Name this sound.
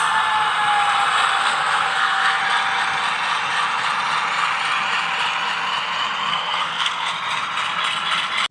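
train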